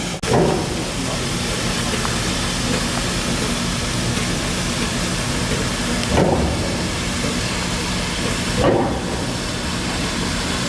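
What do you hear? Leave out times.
Norfolk & Western Class J 611 steam locomotive standing under steam: a steady hiss of escaping steam over a low steady hum.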